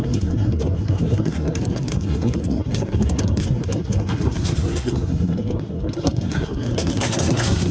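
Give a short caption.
Entry-level hardtail mountain bike rattling and clattering as it rolls downhill over a rough dirt and leaf-covered trail: rapid, irregular knocks over a steady low rumble.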